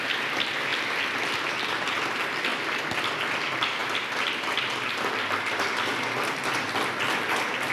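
Audience applauding: a dense run of many hands clapping that thins slightly toward the end.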